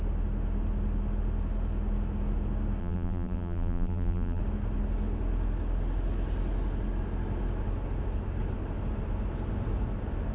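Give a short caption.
Car engine and tyre noise heard from inside the cabin while driving.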